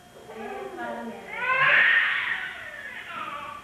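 An infant crying: one loud wail that rises about one and a half seconds in, then tails off, with a quieter adult voice before it.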